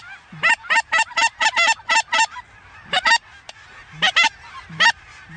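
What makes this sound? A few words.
geese, shotgun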